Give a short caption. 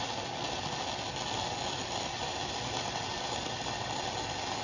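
Stick-welding arc from a 6010 Plus electrode burning steadily while tacking the root of a pipe joint: an even, unbroken hiss.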